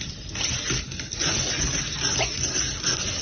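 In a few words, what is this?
toy robot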